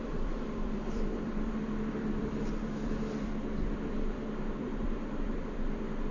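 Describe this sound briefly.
Steady mechanical hum of a portable workshop fan heater running, with a few light ticks over it.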